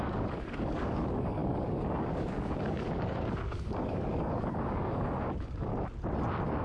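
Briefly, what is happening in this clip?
Enduro motorcycle being ridden off-road, its engine buried in heavy wind noise on the microphone.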